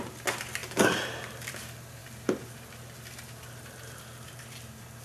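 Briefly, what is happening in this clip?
Handling noise of packing paper and a plastic tub as a bromeliad is unwrapped and set into sphagnum moss: a few short crinkles and light knocks.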